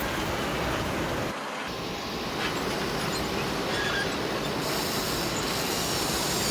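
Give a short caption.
Steady rushing of surf and wind, with the high whine of a HUINA remote-control toy excavator's electric motors starting and stopping in several stretches as it works the boom and bucket.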